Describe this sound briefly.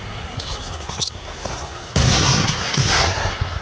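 Aerial fireworks bursting overhead.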